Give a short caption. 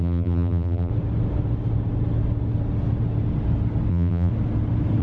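Steady road and engine noise inside a pickup truck cab at highway speed: a constant low hum over tyre noise on wet pavement.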